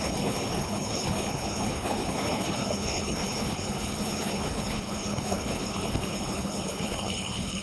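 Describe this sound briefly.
Electric motors and propellers of a multirotor tricopter buzzing steadily, heard from its own onboard camera, with a steady low hum and thin high whines.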